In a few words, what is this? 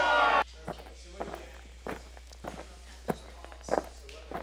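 footsteps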